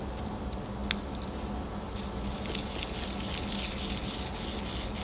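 Hands rolling a soft ball of sweet white bean paste wrapped around a piece of peach between the palms: a soft, sticky rubbing and squishing that builds from about one and a half seconds in and stops just before the end. A single light click about half a second in.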